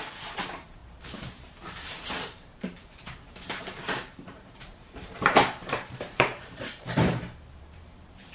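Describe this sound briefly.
A cardboard box of hockey card packs being opened by hand and the packs handled: irregular crinkling and rustling of cardboard and pack wrappers, with a couple of dull knocks.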